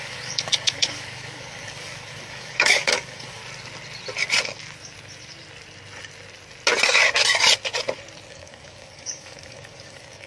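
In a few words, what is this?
spatula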